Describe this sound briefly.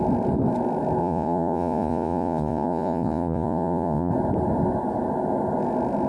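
Steady low rumble of an underground railway station and tunnel, with a few brief soft thumps.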